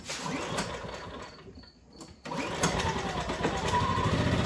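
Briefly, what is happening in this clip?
Propane-converted Powerhorse 2000 inverter generator starting on its electric starter.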